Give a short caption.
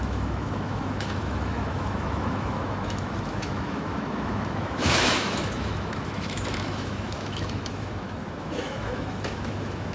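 Steady low rumble of street traffic noise.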